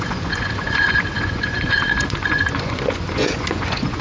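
Soda fizzing over ice in a highball glass, with a few clinks and knocks as a lemon wedge is squeezed over it and dropped in. The loudest knock comes about three and a half seconds in.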